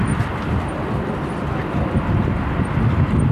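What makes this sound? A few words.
wind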